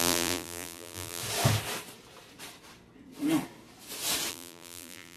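Thin plastic grocery bags rustling and crinkling in several short bursts as they are handled and unpacked.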